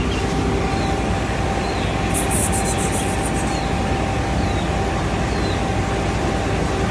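Steady background rumble with a constant mid-pitched hum running through it, and a short high chirp that repeats about once a second. A brief high hiss comes in about two seconds in.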